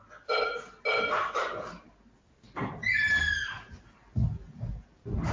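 Short high-pitched whining cries from a domestic animal, four in all, the last one sliding down in pitch.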